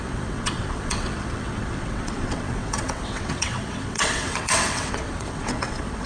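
Small steel hex keys clicking against the handlebar stem and its bolts while the bolts are being loosened: a few scattered light clicks, with two sharper ones about half a second apart a little past halfway.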